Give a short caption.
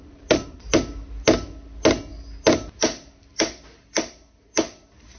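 Hammer tapping a steel pin punch held in the pivot hole of an antique tobacco cutter, metal on metal.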